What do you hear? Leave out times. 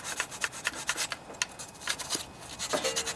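Sanding block scrubbing the metal coil mounting posts of a Kohler Courage twin-cylinder engine, in short rasping strokes that come in runs with brief pauses. The posts are being cleaned to bare metal so the new ignition coil grounds well.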